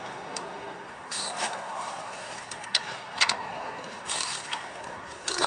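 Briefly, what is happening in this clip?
Hand ratchet wrench clicking and metal tools clinking while working a suspension nut on a car, in several short spells.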